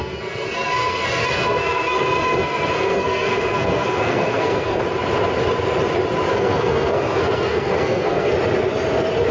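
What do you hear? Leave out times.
R142A subway train pulling out of the station.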